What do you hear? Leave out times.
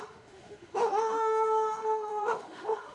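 Voices of a group of runners chatting and calling out as they jog.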